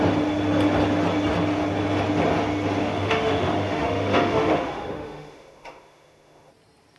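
Bosch WAS20761TR front-loading washing machine in its water-cooling step: a steady low motor hum with laundry sloshing through water in the turning drum. The sound dies away about five seconds in, followed by a single click.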